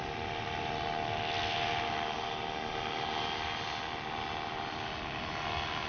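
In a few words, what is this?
paramotor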